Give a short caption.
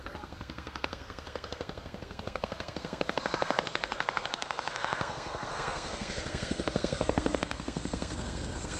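RAF Boeing CH-47 Chinook HC.2 tandem-rotor helicopter with its twin turboshaft engines running at close range.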